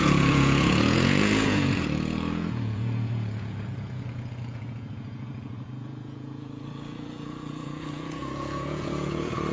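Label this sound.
motorcycle engine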